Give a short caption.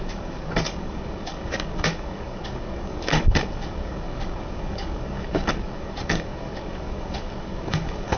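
Light, irregular taps and clicks of fingers handling a paper-covered cardboard box.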